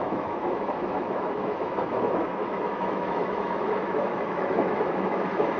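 Ivatt Class 2 2-6-2T steam tank locomotive and its coaches rolling into a station: a steady rumble of wheels on rail with faint clicks, growing louder as the train draws closer.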